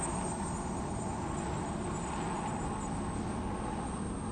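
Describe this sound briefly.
Fighter jet engines on an aircraft carrier's flight deck: a loud, steady roar.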